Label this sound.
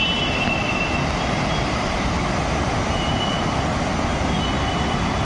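vehicle horn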